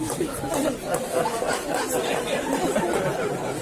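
Overlapping chatter of several voices from a crowd of onlookers gathered close around.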